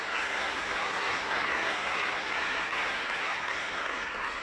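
Congregation applauding: dense, steady clapping from many hands that begins to die away near the end.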